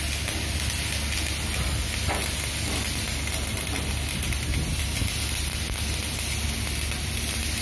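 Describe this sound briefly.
Electric arc welding overhead on a steel ship hull: the welding arc sizzling steadily.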